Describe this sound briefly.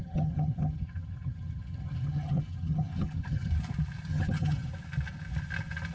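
Camera handled inside a plastic bait bucket of small live crabs: irregular clicks, knocks and scraping against the plastic as it moves among the crabs, over a steady low rumble of handling noise.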